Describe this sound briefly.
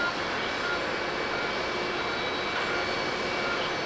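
Jet engines of an Air Do Boeing 767-300ER running steadily as it lands and rolls out along the runway.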